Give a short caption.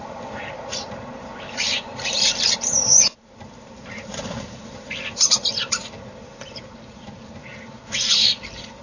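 Common starlings calling in short, scattered bursts of high calls, about half a dozen times, over a faint steady hum.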